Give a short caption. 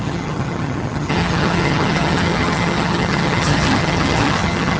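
Road and vehicle ambience with a steady noise.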